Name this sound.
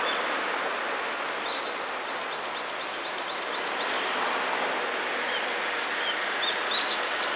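birds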